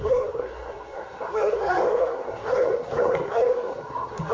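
Puppy barking and yipping in a series of short, repeated barks.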